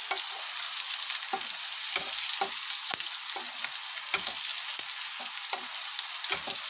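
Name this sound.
frying onions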